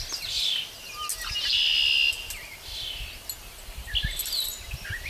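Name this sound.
water splash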